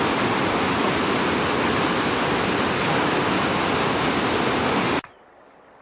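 Waterfall rushing loudly and steadily close by. The sound cuts off suddenly about five seconds in, leaving only a faint background.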